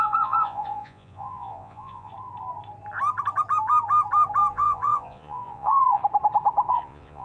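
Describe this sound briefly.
Zebra dove (perkutut) singing.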